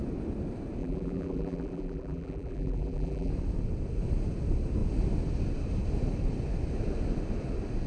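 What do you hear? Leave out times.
Airflow of a tandem paraglider in flight buffeting the action camera's microphone: steady, loud wind noise, a deep rumble that barely lets up.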